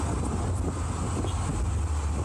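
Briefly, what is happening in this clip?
Loud, steady low rumble of road and engine noise inside a moving microbus.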